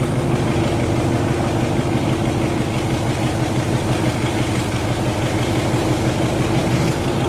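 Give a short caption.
Diesel locomotive engine running steadily, heard from the train it is hauling.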